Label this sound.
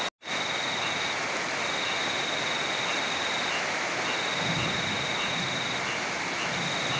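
rain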